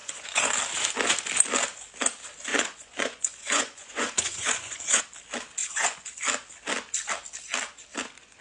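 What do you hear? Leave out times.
Hard ice cubes being crunched between the teeth, a rapid run of sharp cracks and crackles picked up close by a clip-on microphone.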